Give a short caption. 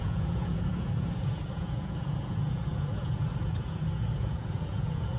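Outdoor ambience: faint insects trilling in quick repeated pulses, which come and go, over a steady low rumble.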